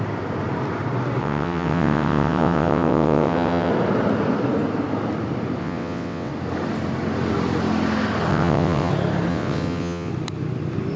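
Motor vehicles passing on a road, the engine and tyre noise swelling and fading twice, about two and a half seconds in and again about seven and a half seconds in. A single sharp click sounds near the end.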